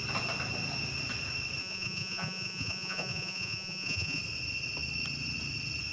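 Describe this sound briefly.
Insects droning steadily in several high, unbroken tones.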